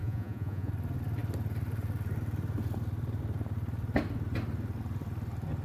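Motorcycle engine running steadily at a low pitch while riding, with two sharp knocks close together about four seconds in.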